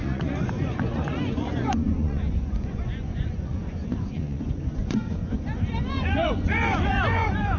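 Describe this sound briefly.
Shouted calls from kickball players across an open field over a steady low rumble of wind on the microphone.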